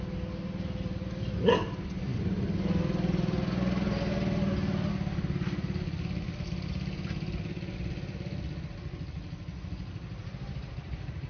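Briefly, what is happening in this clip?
A passing motor vehicle's engine rises and fades over a steady low rumble.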